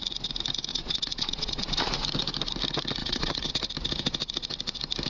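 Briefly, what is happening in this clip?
A thin stick scraping and ticking against the sides of a small plastic cup as two-part epoxy casting resin is stirred by hand, a steady rapid scraping. The resin and hardener, mixed 3:1 and tinted, are being stirred until they blend fully and turn clear.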